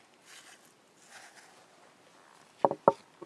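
Wooden pestle knocking in a mortar three times in quick succession about two and a half seconds in, as basil is pounded for pesto. Faint rustling before the knocks.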